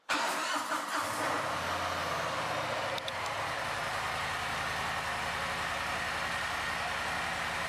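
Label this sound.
motorcycle engine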